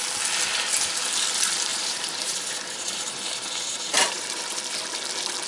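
Red wine poured from a bottle into a hot cast-iron Dutch oven of browned meat and vegetables, the stew sizzling steadily as the liquid goes in. A single short knock about four seconds in.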